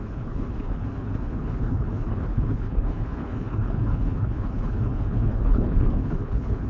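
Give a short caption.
A 2015 Hyundai i20 being driven, heard from inside the cabin: a steady low rumble of road and engine noise that swells and eases as it goes.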